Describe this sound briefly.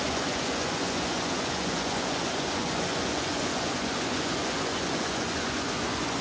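Mountain creek water flowing steadily over rocks.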